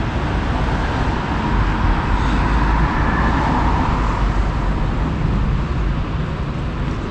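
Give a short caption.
Steady city street traffic: a continuous rumble of cars and other motor vehicles.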